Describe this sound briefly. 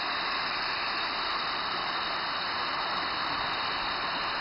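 LMS Black Five 4-6-0 steam locomotive 45379 standing, with a low steady hiss and a couple of brief louder puffs.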